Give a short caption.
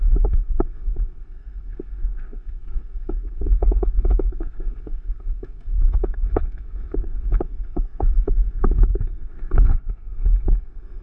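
Mountain bike riding down a rough dirt singletrack: a constant low rumble of wind buffeting the microphone, with frequent irregular rattles and knocks from the bike and tyres over roots and bumps.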